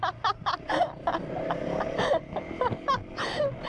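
A woman laughing in a quick run of short bursts, several a second.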